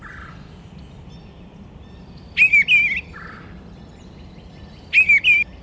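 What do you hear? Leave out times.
Male eastern bluebird singing.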